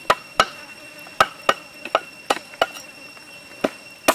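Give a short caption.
Heavy cleaver chopping a chicken on a round wooden chopping board: sharp single chops, five in quick succession early on.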